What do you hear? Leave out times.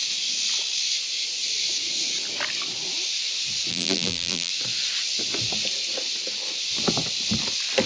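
A hooked palometa (piranha) thrashing and splashing at the water's surface beside a kayak, in short irregular splashes over a steady high hiss.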